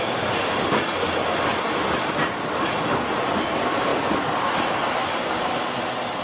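Peak Tram funicular car passing close by and running on along its track: a steady rattle of wheels on rails, with a few sharp clacks.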